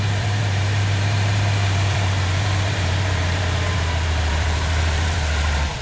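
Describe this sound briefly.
Massey Ferguson 399 tractor's diesel engine running under load as it pulls a two-furrow plough through the soil: a steady low drone whose pitch drops a couple of times.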